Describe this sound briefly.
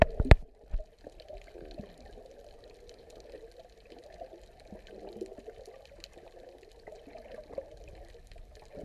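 Muffled water sloshing and swishing heard through an underwater camera.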